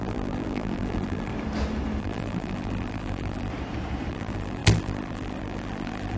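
Keys tapped on a laptop keyboard during a restart: a few faint taps, then one sharp loud click about four and a half seconds in, over a steady low rumble.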